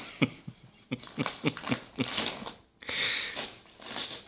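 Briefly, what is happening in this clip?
Lhasa Apso dog panting and snuffling with its nose in a gift, working at the shiny wrapping paper, which crinkles and rustles.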